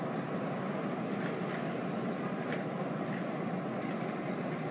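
Steady background ambience: an even, hiss-like noise with a faint steady hum and a few faint ticks, with no speech.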